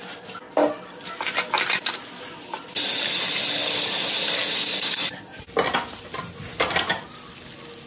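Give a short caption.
Bathroom cleaning sounds.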